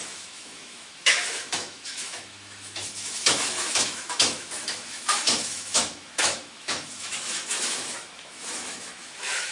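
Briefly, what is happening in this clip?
Workshop noise from rickshaw-van body building.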